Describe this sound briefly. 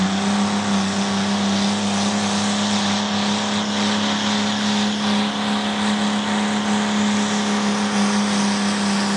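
Turbocharged diesel engine of a competition pulling tractor at full throttle under load.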